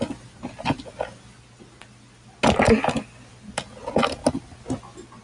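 Irregular taps, knocks and scrapes right at the microphone as the webcam is handled, with a loud flurry of them about three seconds in.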